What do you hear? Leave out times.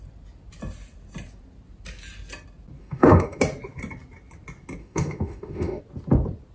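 A glass swing-top jar being closed.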